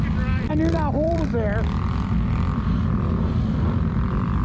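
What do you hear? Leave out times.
ATV engine running steadily close by, with other ATVs revving across the field, their engine pitch rising and falling in repeated swells.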